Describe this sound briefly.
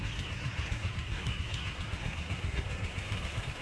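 Vehicle engine idling with a steady, rapidly pulsing low throb, under the hiss of street traffic.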